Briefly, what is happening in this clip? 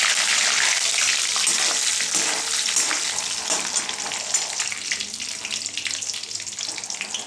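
Fresh curry leaves sizzling and crackling in hot oil with mustard seeds and cumin in a steel kadhai, the tempering for poha.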